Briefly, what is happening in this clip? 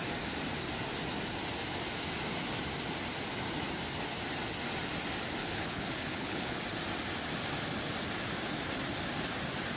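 Waterfall pouring down over rock.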